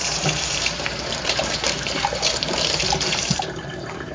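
Kitchen tap running water into a sink, shut off about three and a half seconds in.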